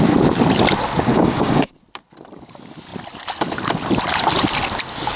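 Wind buffeting the microphone while a kayak paddle dips and splashes in the river, with scattered small clicks and drips. About one and a half seconds in, a sharp click cuts the sound off for about half a second, and it then slowly fades back in.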